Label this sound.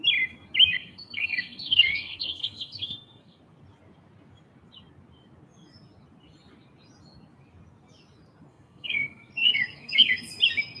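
bird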